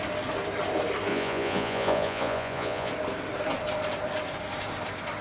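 Hattons OO gauge P class model tank locomotive running on the layout: a faint steady motor hum, with light ticks from the wheels crossing rail joints and points.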